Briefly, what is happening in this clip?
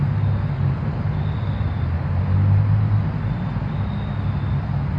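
Norfolk Southern diesel-electric locomotive's engine rumbling low and steady as it slowly pulls a freight train.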